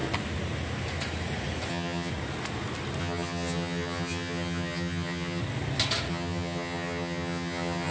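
A steady low rumble, with a few light metallic clinks as a ladle and strainer knock against a steel stockpot, once at the start and again about five and a half seconds in.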